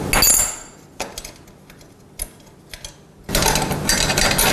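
A metal gas-oven burner tube and igniter assembly clattering as it is set down on the counter, with a brief metallic ring. After a few quiet seconds, the sheet-metal bracket and igniter rattle and scrape in a quick run of clicks as they are worked by hand.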